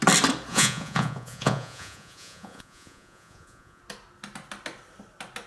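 A few clattering knocks, then a quick run of small clicks, about three or four a second, as the Thermomix TM5 selector dial is turned step by step.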